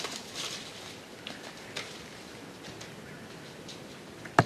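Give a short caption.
An arrow-hit doe bolting away through dry grass and brush.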